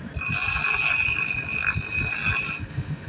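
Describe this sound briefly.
Steel adze blade ground on a bench grinder's abrasive wheel: a high ringing screech each time the blade is pressed to the wheel.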